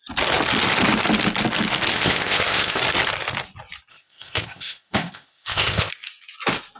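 Hands handling something that crinkles and crackles, dense and continuous for about three and a half seconds, then a few short separate rustles and knocks.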